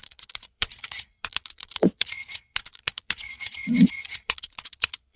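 Rapid, irregular keyboard typing clicks, with a brief low thump about two seconds in and a short low tone about four seconds in, the loudest moment.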